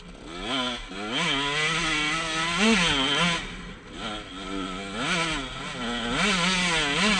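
KTM 125 SX two-stroke single-cylinder motocross engine revving under riding load, its pitch climbing and dropping several times with throttle and gear changes.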